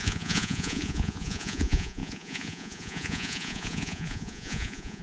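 Woodland debris of dry twigs, branches and leaf litter rustling and crackling as it is moved, with many small sharp snaps.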